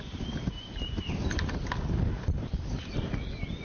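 Wind rumbling on the microphone, with a few light knocks and a faint high whistle in the first half.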